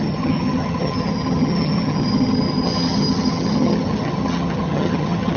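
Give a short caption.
Cabin sound of a NABI 40-SFW transit bus with a Cummins ISL9 straight-six diesel and ZF Ecolife automatic transmission.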